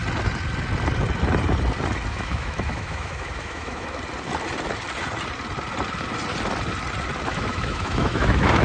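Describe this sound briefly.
A road vehicle driving along.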